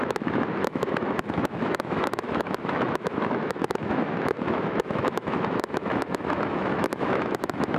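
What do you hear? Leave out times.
Fireworks display in full barrage.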